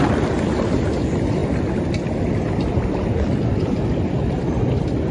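Steady rush of a river's current flowing over a shallow, rippled stretch.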